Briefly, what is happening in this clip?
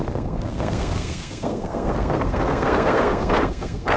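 Wind buffeting the microphone of a camera moving fast down a ski slope: a loud, rumbling rush that swells and drops in surges.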